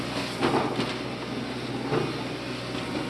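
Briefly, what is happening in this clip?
Wind buffeting the microphone over a steady low engine hum.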